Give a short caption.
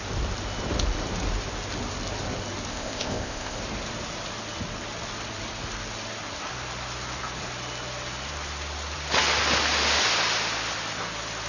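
Heavy rain pouring down steadily.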